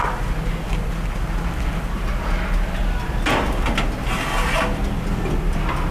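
Kirin countertop toaster oven being loaded: a sharp metallic click just after the start, then a metal baking pan knocking and scraping as it slides onto the wire rack, and the glass door clicking shut near the end.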